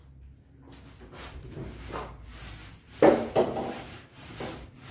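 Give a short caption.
Paint Racer foam paint roller rolled up and down a plaster wall, making rhythmic rasping strokes.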